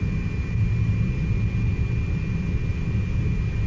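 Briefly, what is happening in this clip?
Steady jet-turbine running noise.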